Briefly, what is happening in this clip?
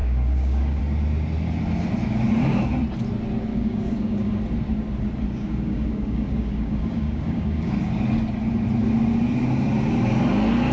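A 1962 Chevrolet C10 pickup's 383 small-block V8 running under way, heard from inside the cab, with road and wind noise.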